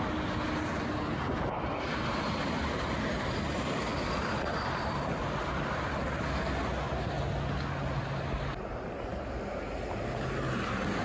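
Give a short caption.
Steady rush of dense multi-lane highway traffic: tyres and engines of cars and trucks passing, with the low drone of heavy truck engines.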